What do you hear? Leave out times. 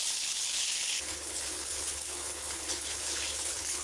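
Marinated fish steaks shallow-frying in hot oil in a pan, a steady crackling sizzle.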